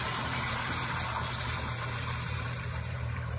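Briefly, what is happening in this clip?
Rheem Richmond toilet flushing from a push-button flush valve: water rushing and swirling in the bowl, running on steadily for the whole stretch, with a steady low hum underneath.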